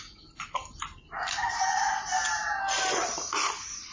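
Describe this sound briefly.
A rooster crowing several times.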